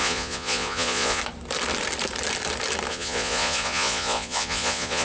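Plastic crisp bag of potato hoops crinkling and crackling as it is handled, with a short pause about one and a half seconds in.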